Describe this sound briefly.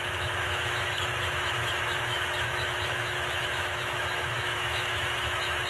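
Steady outdoor hiss picked up by a nest-camera microphone.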